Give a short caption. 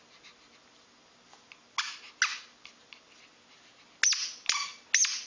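Pomeranian dog at play, with bursts of short, sharp, high squeaky sounds in several groups.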